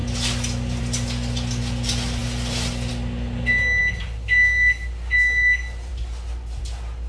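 Microwave oven running with a steady low hum that stops about three and a half seconds in, followed by three short high beeps signalling the end of the heating cycle.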